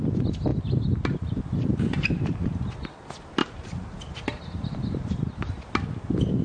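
Tennis balls volleyed back and forth: sharp pops of ball on racket strings, roughly one a second, over a low rumble.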